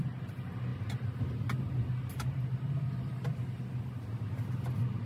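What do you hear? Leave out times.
Steady low hum of a semi-truck idling, heard from inside its sleeper cab, with a few sharp knocks as someone moves around in the cab.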